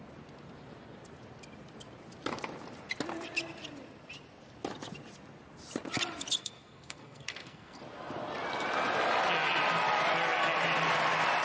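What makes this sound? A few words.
tennis rally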